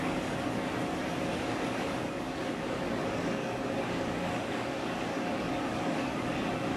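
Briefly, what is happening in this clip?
Steady drone of industrial machinery: a constant hum with a few held tones over an even rush of noise, with no strikes or changes in rhythm.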